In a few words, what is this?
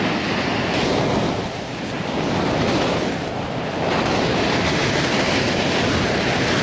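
ocean surf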